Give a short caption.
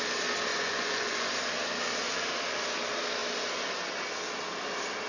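Kubota ER470 combine harvester running, a steady dense engine and machinery noise.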